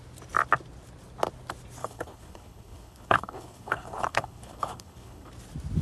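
Small stones clicking and scraping against each other and the rock as they are set into place by hand, in a string of short sharp knocks, with a longer, lower rustle near the end.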